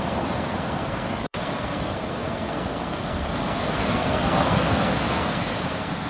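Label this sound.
ocean waves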